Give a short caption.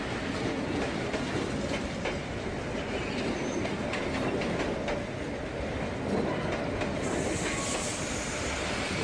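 A train rolling past close by: a steady rumble of wheels on rails with irregular clicks over the rail joints.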